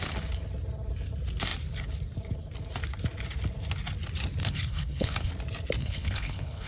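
Ivy gourd leaves being plucked from their vines by hand: irregular small crisp snaps of stems breaking and leaves rustling, over a low steady rumble.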